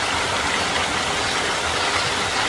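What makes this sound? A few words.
stream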